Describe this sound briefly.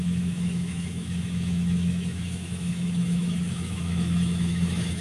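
Kubota rice combine harvester running as it cuts and threshes, a steady mechanical whirring over a low hum that swells and dips unevenly.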